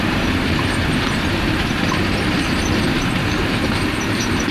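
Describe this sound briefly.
Model railway train of bulk tank wagons rolling along the track: a steady running noise of small wheels on rail, with occasional light clicks.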